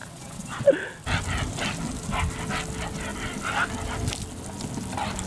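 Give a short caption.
A dog barking and yipping as it jumps and snaps at the spray from a garden hose, over the steady hiss of the hose water.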